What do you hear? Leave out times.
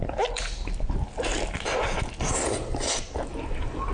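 A person biting and chewing a crispy, flaky pastry close to the microphone: a dense run of small crackly crunches throughout, with a couple of brief pauses.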